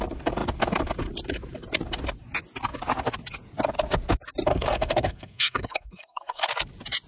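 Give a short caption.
Screws being undone with a hand screwdriver from the underside of an Atari 800's plastic case: a run of irregular clicks, scrapes and small rattles as the screws turn and the case is handled on the desk.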